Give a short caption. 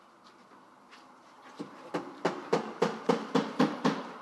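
A few scattered knocks.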